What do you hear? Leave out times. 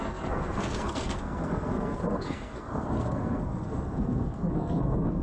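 Heavy rain pouring down with a low rumble of thunder.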